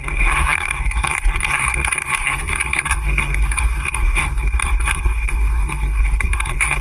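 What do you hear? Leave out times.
Can-Am ATV engine running steadily under way on a rough dirt trail, close to the microphone, with wind buffeting the microphone and frequent knocks and rattles from the bumps.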